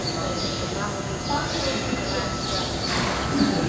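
Hoofbeats of Arabian horses trotting on dirt arena footing, with people talking in the background.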